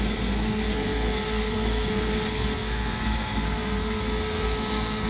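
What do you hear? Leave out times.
Steady mechanical drone with a constant pitched hum over a wash of background noise, unchanging throughout.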